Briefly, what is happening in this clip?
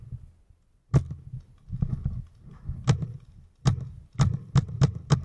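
Sharp pops of an air-powered game gun firing.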